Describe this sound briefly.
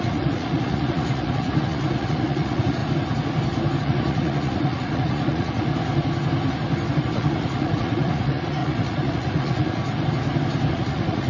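Whirlpool washing machine running with a steady, even motor hum.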